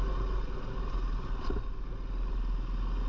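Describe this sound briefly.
Four-stroke single-cylinder dirt bike engine running steadily on a trail ride.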